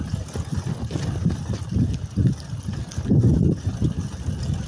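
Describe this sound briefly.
Bicycle ridden along a bumpy dirt track: wind buffeting the microphone and the tyres rumbling over the ruts, in uneven low thumps.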